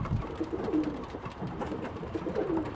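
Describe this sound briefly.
English tippler pigeons cooing.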